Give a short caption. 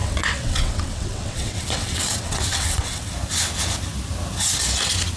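Trading cards being flicked through and slid against one another in the hands.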